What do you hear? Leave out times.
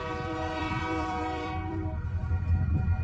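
Union Pacific diesel locomotive's multi-note air horn sounding one long blast for the grade crossing ahead.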